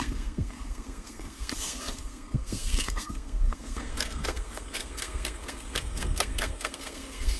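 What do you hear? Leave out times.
A metal hand blade scraping and tapping against packed clay earth in short, irregular strokes.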